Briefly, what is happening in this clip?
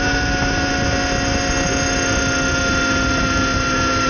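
Energica Ego electric motorcycle under way: the electric motor and drivetrain give a steady whine of several pitches over wind and road noise.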